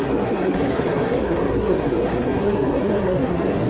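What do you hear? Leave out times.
Tank cars and covered hoppers of a freight train rolling past close by: steady, loud noise of steel wheels running on the rails.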